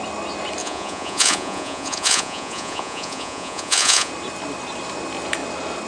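Short, sharp clicks over faint steady background noise: one about a second in, another about a second later, and a quick double click about three and a half seconds in.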